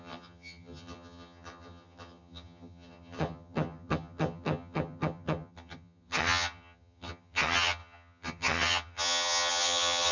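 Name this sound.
track saw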